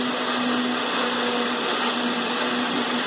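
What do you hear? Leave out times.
Electric countertop blender running steadily, blending eggs and oil into carrot cake batter.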